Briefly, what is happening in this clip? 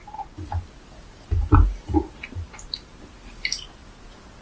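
Close-miked eating sounds: small chopstick clicks and soft chewing.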